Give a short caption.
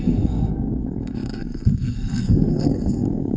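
A scuba diver breathing through a regulator, heard underwater.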